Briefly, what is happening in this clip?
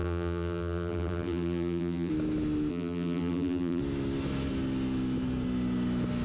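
Yamaha MT-125's single-cylinder four-stroke engine under way, heard from the rider's position. Its pitch climbs and sags slowly with the throttle and jumps abruptly several times at gear changes, over steady road and wind noise.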